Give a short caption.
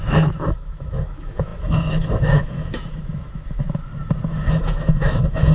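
Mountain coaster cart riding up the lift track.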